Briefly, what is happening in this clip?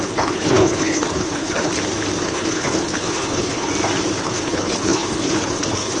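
Chicken pieces deep-frying in hot oil in a stainless steel pan.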